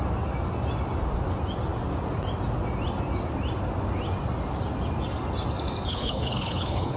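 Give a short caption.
Outdoor ambience of small birds chirping.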